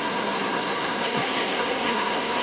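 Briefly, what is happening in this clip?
Bridgeport milling machine running, its spindle driving a drill into an aluminium bar: a steady motor hum and whine with a constant cutting hiss.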